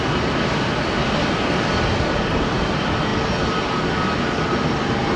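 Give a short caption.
Jet engines of taxiing airliners, among them a Frontier Airbus A321neo's Pratt & Whitney geared turbofans, running at taxi power: a steady rumble and whine with a few held tones, swelling slightly now and then.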